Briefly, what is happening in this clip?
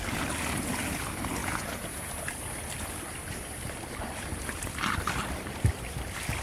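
Steady splashing and sloshing of pool water from a swimmer's strokes, with scattered small splashes.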